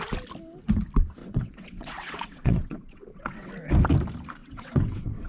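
Sit-on-top fishing kayak being boarded in shallow water and paddled off: knocks and bumps on the hull, with irregular splashes and swishes of water from the paddle and the launch.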